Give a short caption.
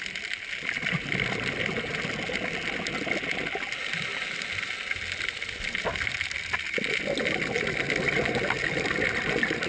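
Scuba breathing heard underwater.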